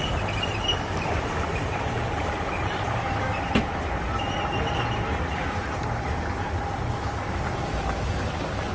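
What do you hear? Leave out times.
Twin 225 outboard motors idling as a center-console boat moves off at low speed, a steady low rumble, with people talking in the background.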